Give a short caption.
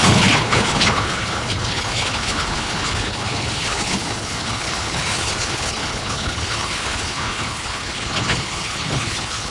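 Loaded coal wagons of a narrow-gauge (900 mm) steam-hauled train rolling slowly past with a steady rumble.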